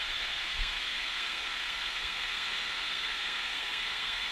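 Steady hiss of artificial rain spraying from the rainfall simulator's overhead nozzles and falling across a large hall, with a soft low thump about half a second in.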